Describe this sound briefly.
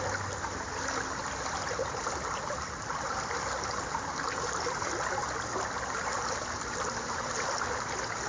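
Shallow river rippling and splashing over stones and riffles in a steady, even flow.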